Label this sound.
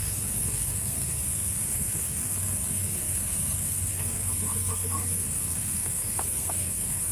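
chicken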